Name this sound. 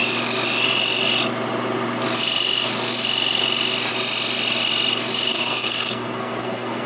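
wood lathe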